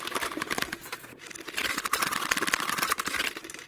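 The contents of a flashlight box being tipped out onto a wooden table: a dense run of rustling and small rattling clicks from bagged parts and paper sliding out, loudest past the middle.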